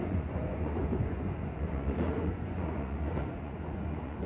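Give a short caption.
Shin-Keisei 80000 series electric train running, heard from inside the passenger car: a steady rumble of wheels on rail.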